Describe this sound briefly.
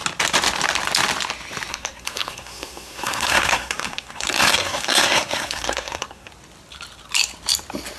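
Foil-lined potato chip bag being torn open and crinkled as a hand rummages inside for a chip.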